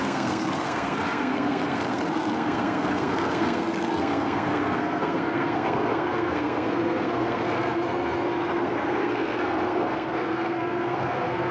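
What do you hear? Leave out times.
Engines of a field of short-track racing pickup trucks running around the oval, several at once, their pitch rising and falling as the trucks pass.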